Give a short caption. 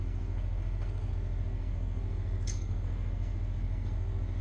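Steady low electric hum of an aquarium air pump driving the tank's sponge filter, with a few faint clicks.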